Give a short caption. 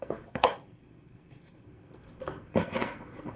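Someone rummaging through baseball cards and plastic top loaders: irregular rustles, clicks and sharp taps in clusters, with a couple of short pauses.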